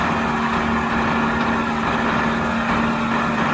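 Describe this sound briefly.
Renault dump truck's diesel engine running steadily with a constant hum while the hydraulic tipper raises the loaded body.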